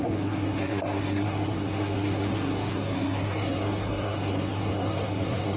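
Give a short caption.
Pulsed mold-repair laser welder firing on a metal part with hand-fed filler wire.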